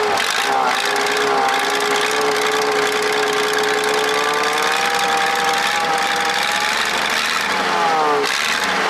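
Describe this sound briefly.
Supercharged Cummins diesel engine running.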